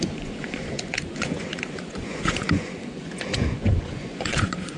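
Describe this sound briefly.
Scattered sharp clicks and small rattles from a skirted swim jig's hook and the hands being worked out of a largemouth bass's mouth.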